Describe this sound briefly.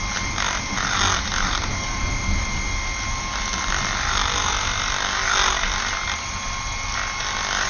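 Electric hand mixer running steadily, its beaters whipping Milo, sugar and hot water into a thick dalgona foam in a bowl, with now and then a knock of the beaters against the bowl.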